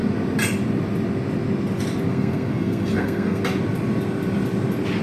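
Shop ambience at a deli counter: a steady hum with a handful of light clinks and clicks of items being handled behind the counter.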